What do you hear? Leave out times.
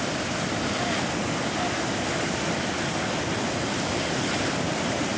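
Flash-flooded river water rushing out across the beach into the surf and breaking as a standing wave: a steady, loud rush of churning water with no letup.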